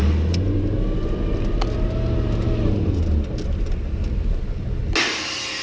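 Toyota 1UZ 4.0-litre V8 through a straight-pipe exhaust with no muffler, heard from inside the cabin while driving: a loud, low drone whose pitch rises and falls gently. About five seconds in it cuts to a much quieter garage background with one short knock near the end.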